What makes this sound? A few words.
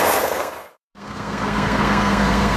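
train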